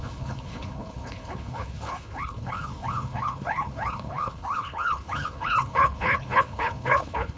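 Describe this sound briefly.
A ten-day-old Akita puppy crying.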